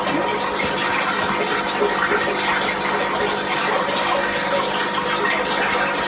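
Aquarium water splashing and bubbling steadily, with a fizzy crackle, over a faint steady hum from the tank's equipment.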